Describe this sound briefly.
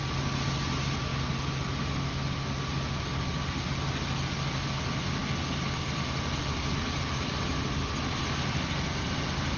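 Helicopter engine and rotor noise heard from inside the cabin.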